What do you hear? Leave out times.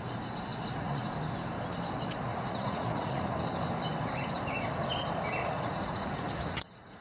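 A flock of finches twittering and chirping continuously.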